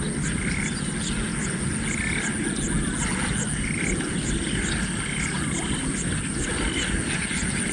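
Frogs calling across a lily-pad marsh: short calls repeating every second or so. Under them runs a steady low rumble, and above them a high, even ticking about two or three times a second.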